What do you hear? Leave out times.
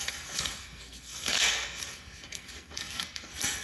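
A few scattered light knocks and taps.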